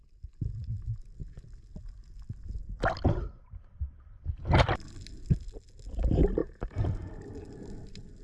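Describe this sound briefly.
Water surging and gurgling around an underwater camera during a spearfishing dive, with irregular knocks.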